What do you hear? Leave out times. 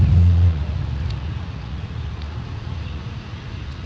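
Low engine rumble of a motor vehicle.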